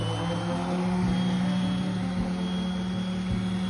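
Small high-speed electric motor running at a steady speed, with a rushing noise and a faint high whine.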